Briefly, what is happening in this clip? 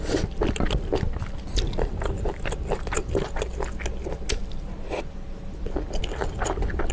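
Close-miked eating sounds: a person chewing mouthfuls of rice mixed with river-snail doenjang stew, wet chewing with many small irregular clicks and crunches and a few sharper clicks.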